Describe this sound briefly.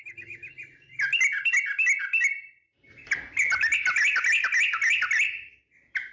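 Yellow-vented bulbul (trucukan) singing.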